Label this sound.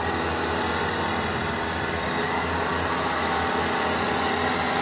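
engine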